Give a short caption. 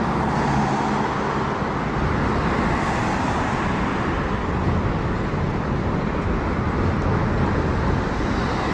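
City street traffic: cars and a tram going by one after another, a steady wash of engine and tyre noise that swells as each vehicle passes.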